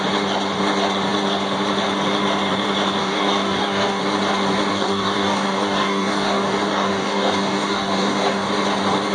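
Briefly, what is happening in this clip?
An old Ruston Hornsby single-cylinder horizontal engine running steadily, belt-driving a flour mill (chakki) as it grinds. The sound is loud and unbroken, with a constant hum under the grinding noise.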